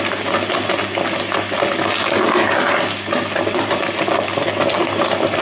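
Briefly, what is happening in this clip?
Thick strawberry jam boiling in a stainless steel pot as it cooks down: a dense crackle of bubbling pops.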